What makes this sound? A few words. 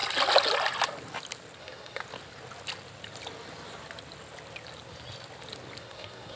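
fish splash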